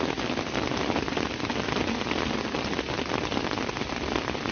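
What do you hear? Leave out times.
Steady heavy rain falling on a tent, heard from inside it: a dense, unbroken hiss of countless drop hits on the fabric.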